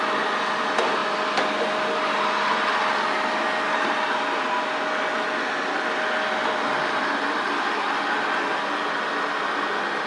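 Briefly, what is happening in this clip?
Proscenic M7 Pro robot vacuum running steadily in its regular suction mode, a constant whirring motor and fan noise with a steady hum.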